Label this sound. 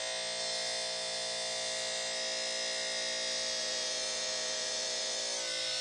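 electric motor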